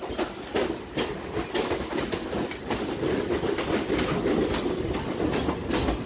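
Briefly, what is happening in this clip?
Rolling trains on adjacent tracks: a steady rumble of carriages with wheels clattering over rail joints in a run of sharp clicks, heard close up from an open train door.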